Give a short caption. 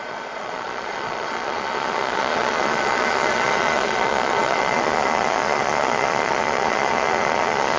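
A chiller running: a steady mechanical hum and hiss with a thin, steady whine.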